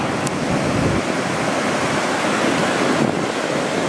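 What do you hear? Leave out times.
Ocean surf: waves breaking and washing onto a beach, a continuous rush of water noise.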